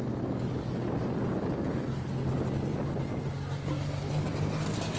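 A competition pulling tractor's engine running loud under heavy load, its pitch climbing slowly as the engine speed rises.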